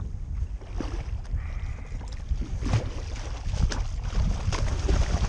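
Water splashing as a hooked black drum thrashes at the surface beside a kayak and is scooped into a landing net, over wind rumbling on the microphone.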